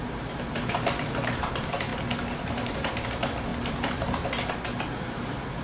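Computer keyboard being typed on: a run of quick, irregular key clicks.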